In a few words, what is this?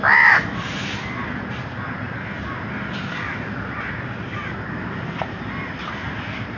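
animal call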